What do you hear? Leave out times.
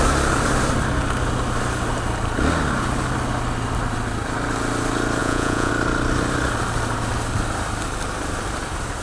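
KTM Freeride 350 single-cylinder four-stroke trail bike engine running under way.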